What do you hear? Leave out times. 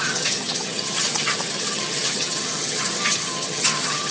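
A puppy and a ferret scuffling on a tile floor: scattered light clicks of claws on tile over a steady hiss and low hum.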